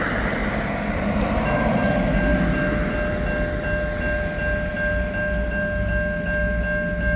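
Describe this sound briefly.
TasRail DQ class diesel locomotive 2009 passing with a low engine rumble.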